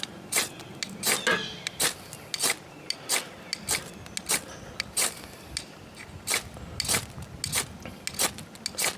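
Ferro rod scraped again and again with a steel striker, short sharp rasps about twice a second, throwing sparks onto charwood.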